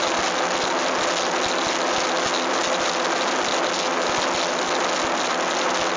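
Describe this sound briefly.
Skater powerboat's MegaSquirt-controlled engine running under way.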